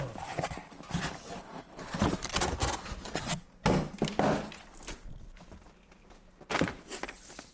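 A cardboard box being handled and tipped so an RC truck kit slides out of it: irregular rustling and scraping broken by several knocks and thumps.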